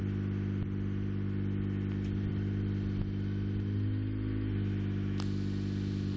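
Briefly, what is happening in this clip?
Honda Today JA4's small three-cylinder engine running just after a start.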